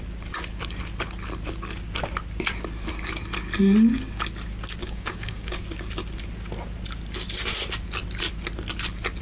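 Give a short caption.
Close-miked chewing and biting of soft steamed buff momos dipped in a wet chutney.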